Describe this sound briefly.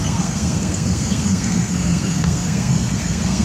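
Steady outdoor background: a low hum with a faint high hiss and a few faint ticks, with no distinct call or event.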